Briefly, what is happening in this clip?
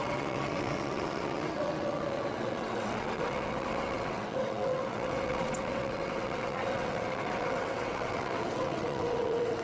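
Alexander Dennis Enviro400 double-decker bus heard from inside the lower deck while under way: engine and transmission running with a steady rumble and a whine that slowly falls in pitch.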